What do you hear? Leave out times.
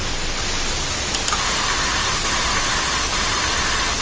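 Sharp computer mouse and keyboard clicks, scattered singly and in small clusters, over a steady faint hiss.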